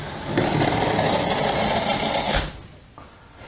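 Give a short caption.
Knife blade slitting packing tape along a cardboard box seam.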